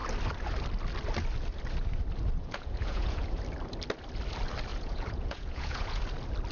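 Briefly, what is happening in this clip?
Single-bladed paddle stroking and splashing the water beside a small wooden outrigger canoe, with a few sharp knocks, under heavy wind rumble on the microphone.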